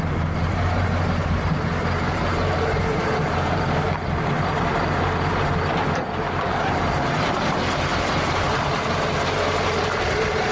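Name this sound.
truck engine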